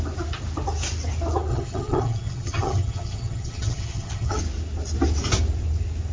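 Hens clucking softly in short, scattered calls, with a few sharp clicks and a steady low hum underneath.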